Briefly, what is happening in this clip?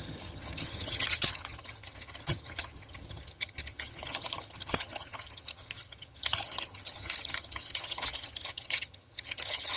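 Plastic shrink-wrap being torn and crinkled off a cardboard card-game deck box.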